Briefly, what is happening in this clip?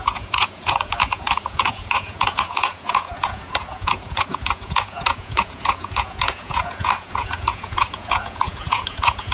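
Screwdriver turning the fixing screws of a wall socket's faceplate: a run of irregular small clicks and ticks, some in quick clusters, as the tip works in the screw heads.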